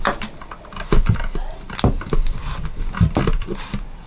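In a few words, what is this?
handling noise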